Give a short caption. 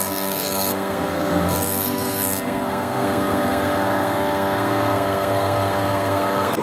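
Electric bench grinder running with a steady motor hum, and a spring-steel knife blade pressed against the wheel in short spells, each adding a harsh grinding hiss.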